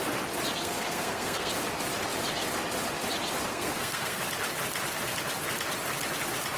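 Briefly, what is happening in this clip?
Textile mill machinery clattering, a dense steady din of rapid, regular clicks over hiss.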